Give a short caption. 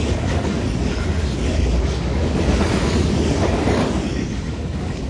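Freight train cars (covered hoppers and tank cars) rolling past at close range: a continuous rumble of steel wheels on the rails.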